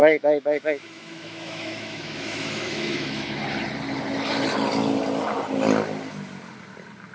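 A motor vehicle passing on the road: its engine sound swells over several seconds, peaks about five and a half seconds in and fades away. Near the start come four short, loud pitched beeps in quick succession.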